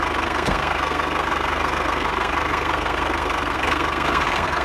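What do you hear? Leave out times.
Homemade miniature model tractor running steadily with an engine-like drone and a rapid low pulse as it drives.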